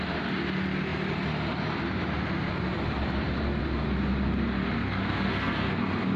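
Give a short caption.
Road traffic going by.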